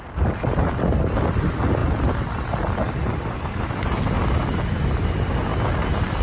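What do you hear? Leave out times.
Steady wind and road noise from a moving vehicle.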